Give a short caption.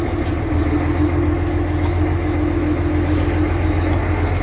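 Semi-truck's engine running steadily with road noise, heard from inside the cab while driving, a low, even drone.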